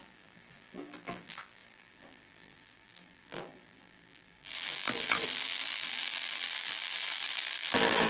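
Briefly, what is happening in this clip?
A few faint taps and clinks.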